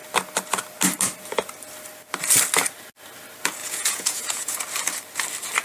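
Paper and card being handled on a tabletop during card-making: scattered sharp taps and clicks, the loudest near the start and about half a second in, with a short crinkle of paper around two and a half seconds in.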